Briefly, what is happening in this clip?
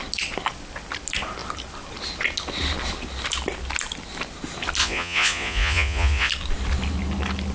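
A person chewing a mouthful of soft microwaved meatloaf, with scattered small wet clicks of the mouth.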